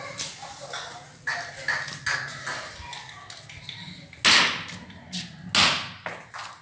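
Scattered light taps, then two loud sharp knocks a little over a second apart around the middle, each ringing briefly.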